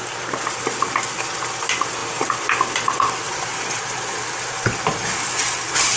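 Ground beef frying in a skillet with a steady sizzle, while a wooden spoon stirs in tomato sauce, tapping and scraping the pan in a scatter of sharp clicks. The sizzle grows louder near the end.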